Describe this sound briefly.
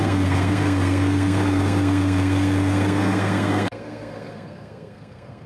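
Case 570ST backhoe loader's diesel engine running close by with a steady, loud note.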